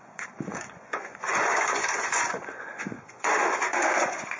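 A Sony CDP-CE305 CD player smashing onto asphalt: a clattering noise about one and a half seconds in, then a sudden loud crash of the player's casing hitting the pavement about three and a half seconds in.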